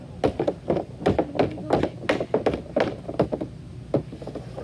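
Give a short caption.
Hockey stick blade and puck clacking on a shooting pad as a puck is stickhandled.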